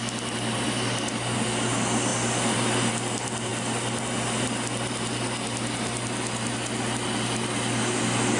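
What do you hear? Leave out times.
Tattoo-removal laser firing a rapid train of sharp snapping pulses, over the steady blowing and low hum of a cold-air skin chiller.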